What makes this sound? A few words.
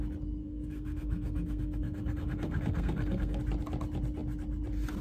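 crayon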